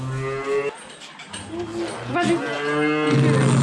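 Cattle mooing: several long calls, some overlapping, the loudest starting about three seconds in.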